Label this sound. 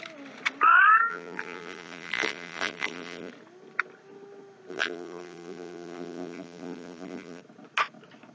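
cat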